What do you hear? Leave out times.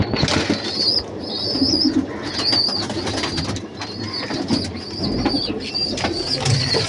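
Domestic pigeons cooing in a loft, with scattered wing flaps and shuffling.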